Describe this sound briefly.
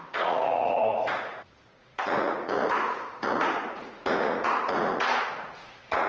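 Table tennis rallies.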